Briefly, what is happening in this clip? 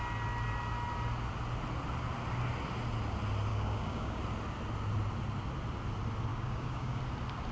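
Steady street traffic noise, cars passing with a low rumble.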